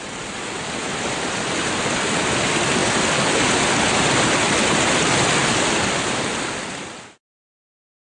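Rushing white water of a fast river tumbling over rocks, fading in and swelling, then cutting off suddenly about seven seconds in.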